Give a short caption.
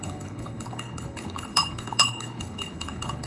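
Fork beating eggs in a ceramic bowl.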